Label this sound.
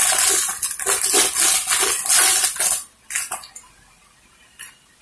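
plastic wrapper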